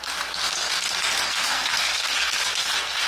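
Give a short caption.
Church congregation applauding.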